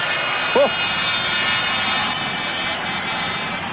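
Several speedway bikes' 500 cc single-cylinder engines running high and steady as the riders circulate after the finish of a heat, fading slightly toward the end.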